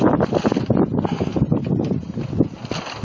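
Tyvek sail of a land yacht flapping and crackling in gusty wind, a quick irregular run of rustles and knocks that eases off near the end.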